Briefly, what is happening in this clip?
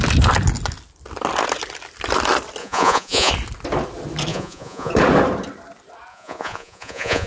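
Slabs of ice cracking and shattering on pavement: a string of sharp breaks and thuds.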